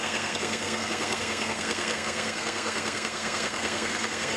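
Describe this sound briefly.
Electric hand mixer running steadily, its two beaters spinning through brownie batter in a bowl.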